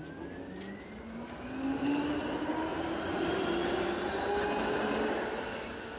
Soundscapes > Urban
Tram passing Recording 33
Rail, Train, Tram